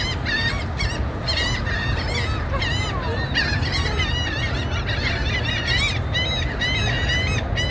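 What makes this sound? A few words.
birds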